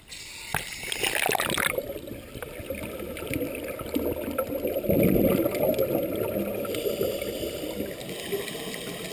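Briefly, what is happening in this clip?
Surface water lapping.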